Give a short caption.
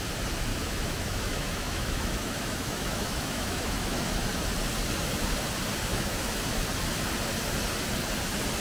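Waterfall pouring over a rock edge: a steady rush of falling water.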